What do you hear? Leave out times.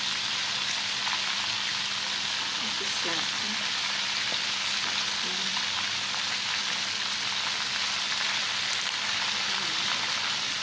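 Steady sizzling hiss of food frying in hot oil, with a few faint clicks.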